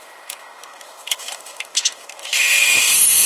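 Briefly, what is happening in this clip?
A few light clicks as a chuck key is worked in a drill press chuck.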